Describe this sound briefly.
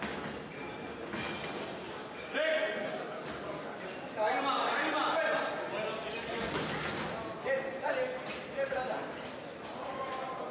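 Voices of spectators and cornermen calling out in a large, echoing hall, broken by a few sharp thuds of boxing gloves landing.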